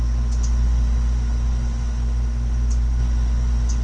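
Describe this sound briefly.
Steady low electrical hum with a faint hiss, broken by a handful of soft clicks at the computer, some in quick pairs.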